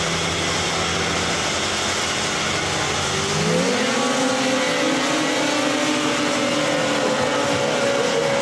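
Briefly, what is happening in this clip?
A pack of two-stroke racing snowmobile engines running at idle in a steady drone.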